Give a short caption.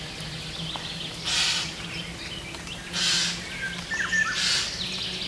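Wood campfire crackling with many sharp snaps, with birds calling in the background.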